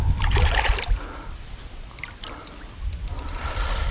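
Water splashing and sloshing at a boat's side as a hooked pike is played on a spinning rod, with a few light clicks and a steady low rumble underneath; the splashing grows brighter and busier near the end.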